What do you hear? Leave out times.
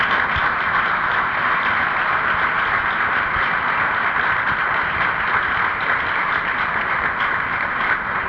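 Audience applauding.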